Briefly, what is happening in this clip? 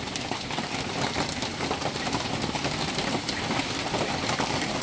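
Hailstorm with heavy rain: a steady, dense clatter of countless hailstones and raindrops hitting paving stones and garden surfaces.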